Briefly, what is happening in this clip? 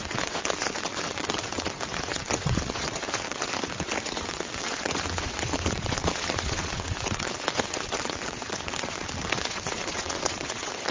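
Steady rain falling on an asphalt alley and its puddles, an even hiss. A few short low rumbles rise over it.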